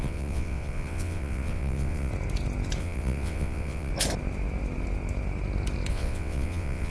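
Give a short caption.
A steady low background hum.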